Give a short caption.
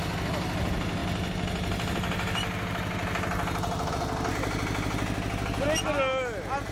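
Single-cylinder diesel engine of a Korean walk-behind power tiller (gyeongungi) running steadily under way, a fast even chugging.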